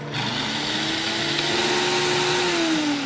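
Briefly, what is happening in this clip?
A 1000-watt Auto-iQ blender grinding whole black pepper, cinnamon, cumin, cloves and star anise into five-spice powder.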